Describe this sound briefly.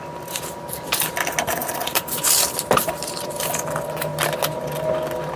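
Scattered metal clicks and clinks of hand tools and bolts while the differential cover bolts are taken out and set down.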